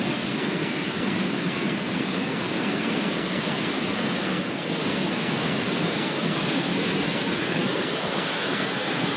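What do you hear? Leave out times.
Water pouring over a wide man-made weir into a pool: a steady, even rush of falling water.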